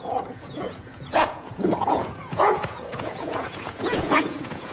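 A dog barking in about four short, sharp barks spread over several seconds, with lower whining between them.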